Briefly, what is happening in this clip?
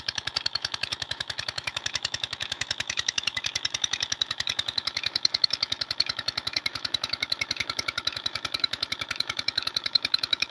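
16 hp KAM Peter diesel engine running steadily with an even, rapid exhaust beat, belt-driving a tubewell water pump.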